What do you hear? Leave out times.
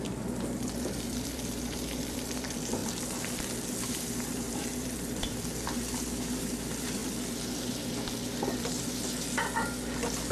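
Slices of goose foie gras searing in their own fat in a hot Teflon pan, a steady sizzling hiss. A few light clicks come through it as metal tongs turn the slices and lift them out.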